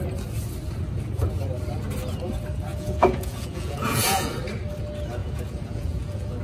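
Hand tool working on the metal shock-mount hardware under a pickup truck: a knock at the start, a sharp metallic click about three seconds in and a short scrape a second later, over a steady low rumble.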